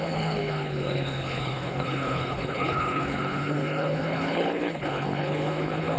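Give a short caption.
Two-seat Daytona Prototype race car at speed, heard from inside the cockpit. The engine's pitch climbs through each gear and drops back at each upshift.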